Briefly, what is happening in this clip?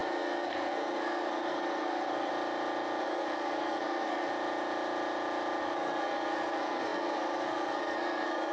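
Shop air compressor running with a steady motor hum that holds constant pitch and loudness throughout.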